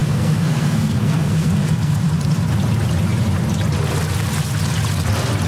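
Battered chicken deep-frying in a vat of hot oil: steady sizzling and bubbling, with a low steady hum underneath.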